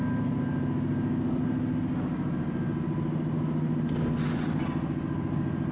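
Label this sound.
elevator motor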